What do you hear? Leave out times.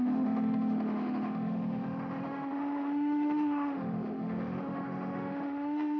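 Race motorcycle engine heard from an onboard camera on the bike, with wind rushing over the microphone.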